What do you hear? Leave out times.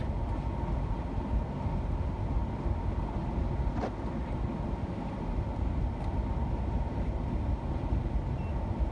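Steady road and tyre noise inside a car cabin at highway speed on wet pavement: an even low rumble with a faint steady hum above it.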